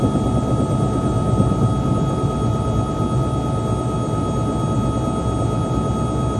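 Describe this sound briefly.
Bell 505 JetRanger X helicopter heard from inside the cabin, its turboshaft engine and rotor running steadily. A constant high whine sits over a dense low rumble, with no change in pitch or level.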